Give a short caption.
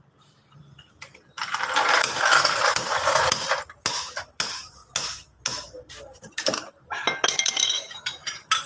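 Metal tapping and clinking as a hammer strikes a long screwdriver to prise out a transaxle axle oil seal, a stubborn seal with a steel case.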